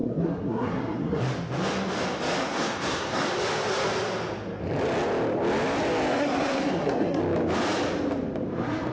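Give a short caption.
Sports car engines revving hard one after another as the cars pull away, the revs repeatedly rising and falling.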